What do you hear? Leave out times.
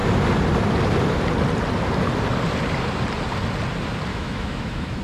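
Sea waves breaking on a beach.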